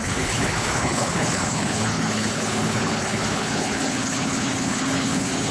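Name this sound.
diesel engine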